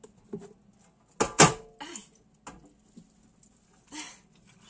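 Two sharp knocks in quick succession from a plastic cheese mold being handled as a cheesecloth-wrapped brynza is turned over in it, with a few lighter clicks and a short rustle of the cloth near the end.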